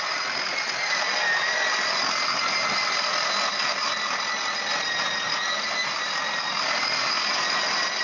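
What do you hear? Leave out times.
Angle grinder with a shrouded grinding wheel running against a cement floor: a steady high whine that wavers slightly in pitch as the wheel is pressed and moved, grinding the base surface during preparation for terrazzo.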